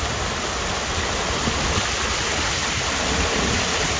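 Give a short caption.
Shallow beck water rushing over a stepped stone weir and its riffles.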